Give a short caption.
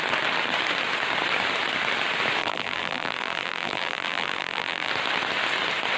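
Steady rain falling, an even hiss.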